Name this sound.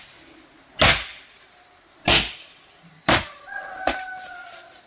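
tool strikes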